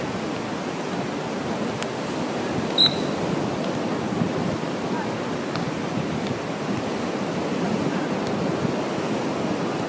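Steady wash of surf and wind noise on an open beach. About three seconds in there is a single short, high-pitched beep, and a few faint knocks.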